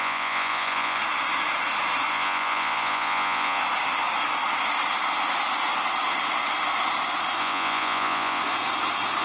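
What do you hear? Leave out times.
Boeing 767-300F freighter's twin General Electric CF6 turbofan engines at taxi power: a steady jet rush with a high, even whine.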